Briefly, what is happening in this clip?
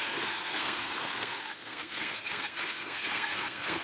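Spray jet blasting over a bare cylinder head: a loud, steady hissing rush that starts abruptly and keeps going, with a few brief dips along the way.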